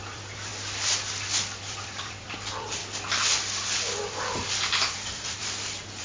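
Kittens wrestling on a crinkly plastic sheet: irregular soft rustling and scratching, with a brief faint kitten mew a little past four seconds in.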